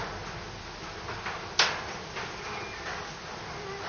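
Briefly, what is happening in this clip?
Steady high-pitched insect chirring, with scattered sharp clicks and a few low thumps.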